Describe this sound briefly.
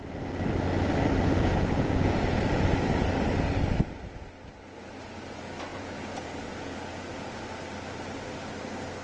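Bionaire evaporative humidifier's fan running, a steady rush of air.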